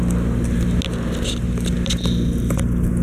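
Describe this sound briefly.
Chihuahua chewing on a hard bone-shaped chew.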